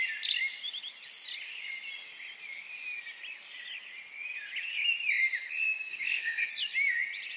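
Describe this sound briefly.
Many songbirds chirping and singing together in a dense dawn chorus.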